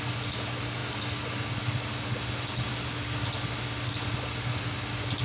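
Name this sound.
computer mouse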